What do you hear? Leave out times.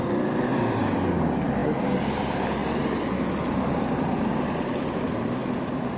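Tram running noise heard from inside the passenger car: a steady rumble of motors and wheels on rails.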